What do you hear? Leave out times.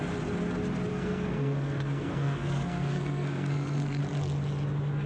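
Several race cars' engines running at once as a pack laps the circuit, their pitches rising and falling as they accelerate and brake.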